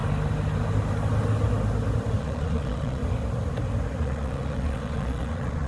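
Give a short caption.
Honeybees buzzing steadily around their exposed nest in a hollow wooden rail.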